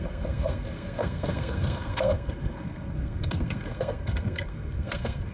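Telescoping ladder of a rooftop tent being extended: sharp metallic clacks as its sections slide out and lock, two loud ones about a second apart and several lighter clicks after. A low wind rumble runs underneath.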